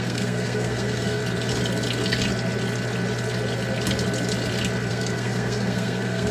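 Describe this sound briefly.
Maytag top-load washing machine filling: a stream of water pours steadily from the fill inlet into the tub onto wet cloths. A steady low hum runs underneath.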